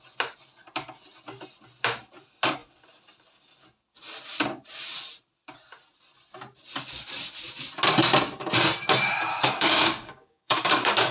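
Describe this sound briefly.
Wire oven rack being scrubbed by hand, a scrubbing pad rubbing over the metal wires in short irregular strokes.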